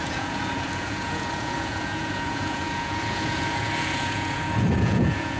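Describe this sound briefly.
Steady hum of ship machinery from a large ro-ro ferry coming in to berth.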